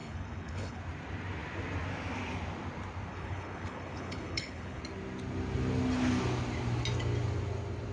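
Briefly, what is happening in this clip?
Metal spoon and fork clinking and scraping on a plate.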